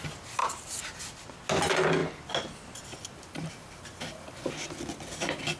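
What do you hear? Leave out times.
A long steel bolt being pushed through a hole in an MDF board: a few light knocks and clicks of metal against wood.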